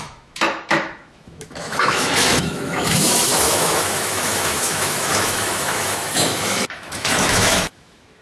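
A few sharp clicks and knocks of a door latch and door being opened, then a steady rush of shower water spraying for several seconds, which cuts off abruptly near the end.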